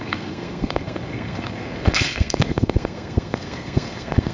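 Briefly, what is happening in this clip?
Footsteps on asphalt.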